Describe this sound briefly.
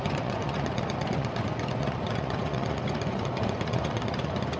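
Harley-Davidson air-cooled V-twin motorcycle engines idling steadily at a stop.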